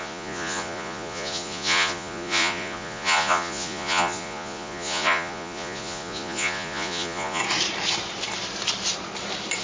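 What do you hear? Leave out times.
French bulldog puppy eating dry kibble from a stainless steel bowl: kibble rattling and the metal bowl clinking and scraping in irregular bursts.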